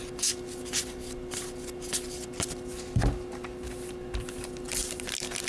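Sports trading cards being flipped and slid past one another in the hands, with scattered light flicks and snaps. Near the end, a denser crinkling as a foil card pack is worked open.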